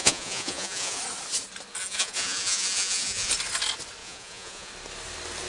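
Keys jingling and clicking at the ignition, then the 2008 Saab 9-3's 2.0-litre turbo four-cylinder engine starts and settles into a steady low idle about three and a half seconds in. It runs smoothly despite a stored random-misfire code.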